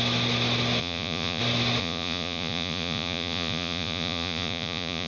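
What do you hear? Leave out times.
Steady rushing hiss with a low steady hum from a water vortex swirling in a basin.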